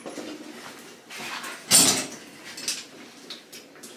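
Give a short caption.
Metal clinks, scrapes and a few louder clanks of tools and fittings as a toilet's small shut-off valve is tightened onto the water supply pipe.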